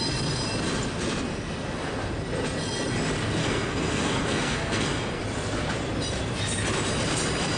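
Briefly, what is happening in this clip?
Double-stack intermodal freight train's container-laden well cars rolling steadily past, wheels clattering over the rails.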